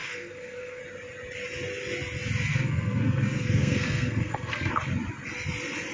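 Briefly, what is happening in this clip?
Wading through shallow floodwater, the water splashing and sloshing in irregular surges.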